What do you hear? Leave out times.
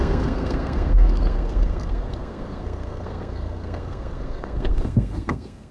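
A road vehicle driving past.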